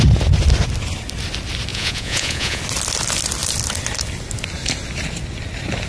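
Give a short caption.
Dry, stony soil being crumbled in gloved hands and trickling onto rocks.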